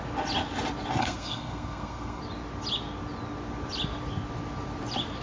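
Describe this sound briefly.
A few sharp plastic clicks and knocks as a BMW E46 M3 washer fluid reservoir is handled and pushed into its mounting.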